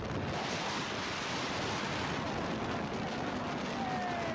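Strong wind rushing and buffeting over the microphone of a camera riding on a moving 70 cc motorcycle, with the small motorcycle engine running underneath.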